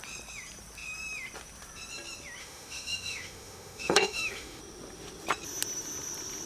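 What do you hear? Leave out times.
Steady high insect drone from crickets or cicadas, with soft bubbling from a wok of soup boiling over a wood fire.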